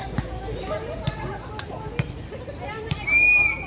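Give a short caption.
Volleyball being played on a hard outdoor court: a string of sharp slaps of hands striking the ball and the ball hitting the ground, spread through the rally, with players' voices calling and a few short high tones.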